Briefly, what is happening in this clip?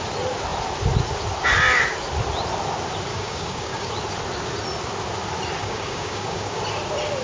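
Flying insects buzzing close by, a wavering drone over a faint wash of rippling stream water.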